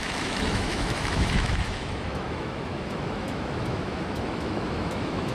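Surf breaking and washing over a pebble beach, with wind rumbling on the microphone; the hiss turns duller about two seconds in.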